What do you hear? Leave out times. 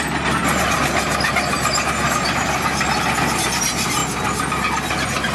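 Komatsu D41P crawler bulldozer working under load while pushing a pile of red gravel: steady diesel engine noise with a constant clatter of steel tracks.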